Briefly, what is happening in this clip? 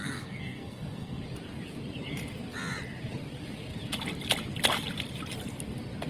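A bird calling a few short harsh calls over a steady outdoor background.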